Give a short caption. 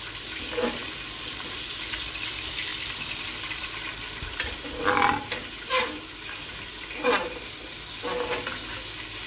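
Boiled mutton pieces frying in hot oil in a stainless steel karahi, with a steady sizzle. A steel ladle clinks against the metal pots several times as the meat is ladled in.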